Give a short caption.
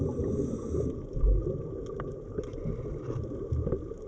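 Scuba diver's breathing through a regulator underwater.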